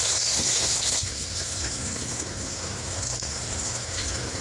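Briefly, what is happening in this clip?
Onion bhaji batter deep-frying in hot oil in a wok: a dense, steady sizzle and crackle of bubbling oil.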